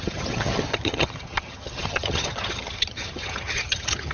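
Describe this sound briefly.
Outdoor ambience: a low steady rumble under scattered, irregular light clicks and knocks, with faint voices of people nearby.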